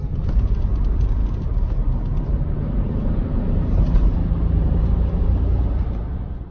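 Car driving along a narrow paved road, heard from inside the cabin: a steady low rumble of tyres and engine that cuts off suddenly near the end.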